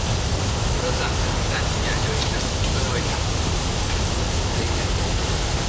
淡水區, New Taipei City, Taiwan - in the woods
motorcycle, Traffic Sound, MRT trains through, Bicycle sound, In the next MRT track
Zoom H2n MS+XY +Spatial Audio
Tamsui District, New Taipei City, Taiwan, 25 August 2016